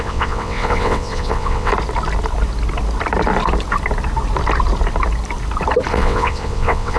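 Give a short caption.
Kayak being paddled: small irregular splashes and drips of water along the hull and paddle, with a few sharper knocks.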